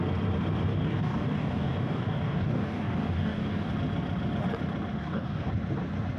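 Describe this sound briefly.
Lada 2101's four-cylinder engine running in slow town traffic, heard from inside the cabin as a steady low hum with road noise.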